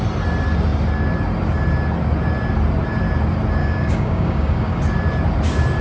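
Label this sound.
bus beeper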